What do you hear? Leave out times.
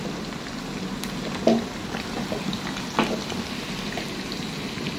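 Potato chips deep-frying in hot oil.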